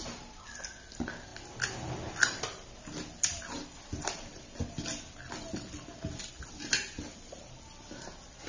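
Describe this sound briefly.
A person eating rice by hand from a metal plate: chewing and lip smacks, with scattered light clicks of fingers against the plate.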